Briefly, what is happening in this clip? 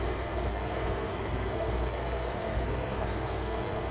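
Night insects calling: a steady fast trill with regularly repeated paired chirps above it, over a steady low hum.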